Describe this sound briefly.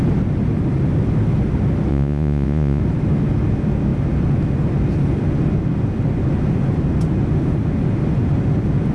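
Steady jet engine and airflow noise in the cabin of a Boeing 787-9 in flight, heard from a window seat beside its GEnx-1B turbofan.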